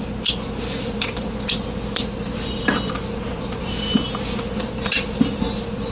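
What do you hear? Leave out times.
Felt-tip markers being handled: a handful of sharp, separate clicks from caps snapping and markers knocking together.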